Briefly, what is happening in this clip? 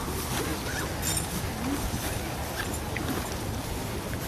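Outdoor background of spectators' voices in faint, indistinct chatter.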